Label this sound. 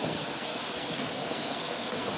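machine shop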